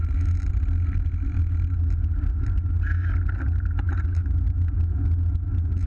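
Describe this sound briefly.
Wind buffeting the microphone of a bicycle-mounted camera while riding, a loud, steady low rumble with road noise underneath.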